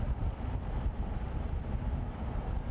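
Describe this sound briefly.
Wind buffeting the microphone while moving alongside a recumbent bicycle at speed: a loud, steady, low rumble with no distinct tones.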